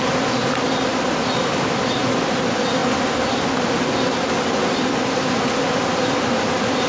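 A flying insect buzzing with a steady, slightly wavering low hum.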